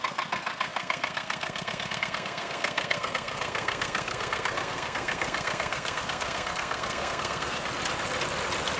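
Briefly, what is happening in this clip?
Vintage Steyr tractor's diesel engine running steadily under load as it pulls a reaper-binder cutting grain, with the clatter of the binder's mechanism.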